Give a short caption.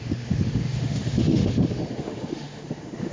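Landmaster LM650 UTV's 653 cc engine running steadily at idle.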